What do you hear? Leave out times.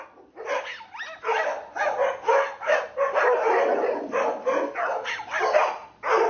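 Recorded dog barking played from an Amazon Echo Dot smart speaker: a long run of rapid barks, one after another, with short pauses.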